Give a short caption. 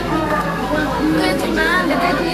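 Speech: a woman talking, with other voices chattering in a large room.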